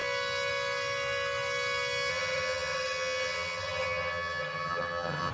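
A horn sounds one long, loud blast of about five seconds, preceded by a brief higher toot. Its pitch lifts slightly just before it cuts off.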